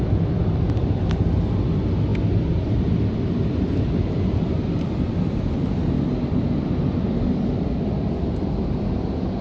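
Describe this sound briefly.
Automatic car wash heard from inside the car's cabin.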